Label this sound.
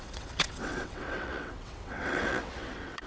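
sniffing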